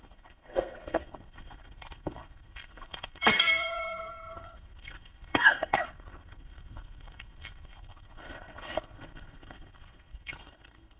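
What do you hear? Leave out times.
Close-up eating sounds of bakso meatball soup: slurping glass noodles and broth off a metal spoon, and chewing, with spoon clicks against the bowl.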